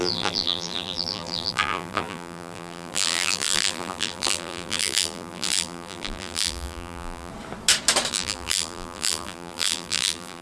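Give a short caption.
Camping gear and dishes being handled and set down: a long irregular run of sharp clinks and knocks, some leaving a short ringing tone.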